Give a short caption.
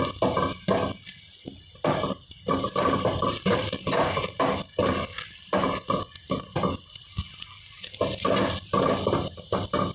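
Minced garlic frying in hot oil in a nonstick pan, stirred with a silicone spatula: repeated scraping strokes.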